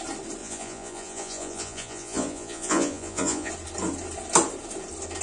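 Sambal sizzling in a wok while a metal spatula scrapes and knocks against the pan, several separate strokes over a steady hiss, the sharpest one a little before four and a half seconds in.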